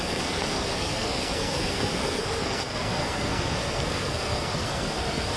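Steady rush of water from a tiered waterfall's cascades, mixed with continuous falling rain.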